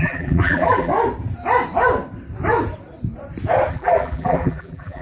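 Dog barking excitedly in a rapid, uneven run of about nine barks, which trail off near the end.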